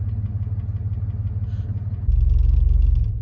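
Pickup truck engine running, heard from inside the cab as a steady low rumble that swells louder and deeper for about a second midway.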